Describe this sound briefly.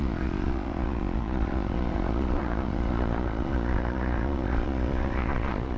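Honda CRF450RL dirt bike's single-cylinder four-stroke engine running under way on a trail ride, its pitch rising and falling with the throttle.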